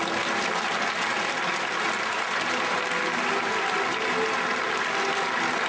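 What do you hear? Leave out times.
Circus audience applauding, a dense steady clapping.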